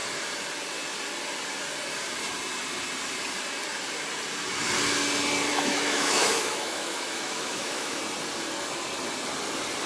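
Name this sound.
hair dryer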